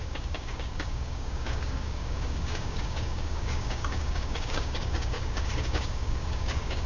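A paintbrush dabbing and brushing oil paint onto a stretched canvas, heard as faint, irregular little taps and scratches over a steady low background hum.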